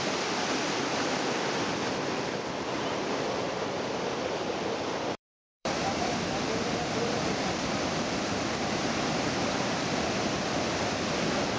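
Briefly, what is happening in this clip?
Floodwater pouring through a reservoir spillway's open sluice gates: a loud, steady rush of falling, churning water.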